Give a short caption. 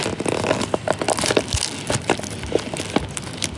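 Clear plastic shrink-wrap being peeled and torn off an instant noodle bowl.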